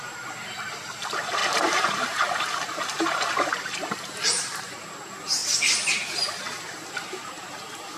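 Water splashing and sloshing as young macaques swim in a pool, in uneven bursts, with the loudest splashes about 1.5 and 5.5 seconds in and a few sharp high splashes near the end.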